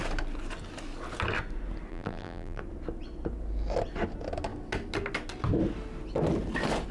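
Craft materials being handled on a desk: a plastic acetate sheet and film slides moved about, with scattered rustles and small knocks. A sharp knock near the end is the loudest.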